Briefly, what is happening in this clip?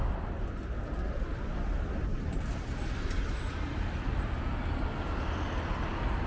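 City street ambience: a steady rumble of road traffic going by.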